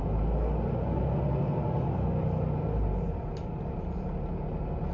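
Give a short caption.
Inside a Solaris Urbino 18 III articulated city bus under way: heavy, steady low rumble of the engine and drivetrain with road noise. The rumble swells and eases as the bus speeds up and slows.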